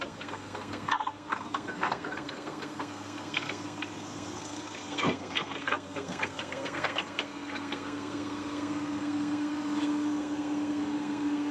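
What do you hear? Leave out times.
Komatsu PC210 excavator's diesel engine running steadily.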